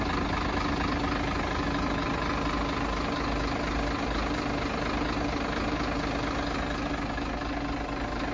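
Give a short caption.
Sinotruk HOWO tractor truck's diesel engine idling steadily.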